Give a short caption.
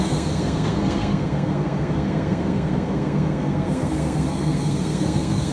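NSW TrainLink V-set double-deck electric intercity train at a platform, with a steady low hum from its equipment.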